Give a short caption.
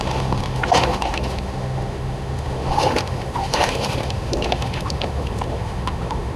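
Shallow water splashing and sloshing as a smallmouth bass is grabbed and lifted out by hand. There are smaller splashes while it is held.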